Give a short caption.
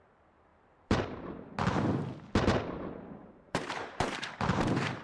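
Gunshots.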